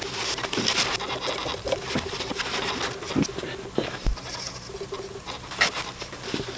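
Light rubbing and scratching of a rag being wiped around a freshly honed engine cylinder bore, with scattered small clicks and taps of parts being handled.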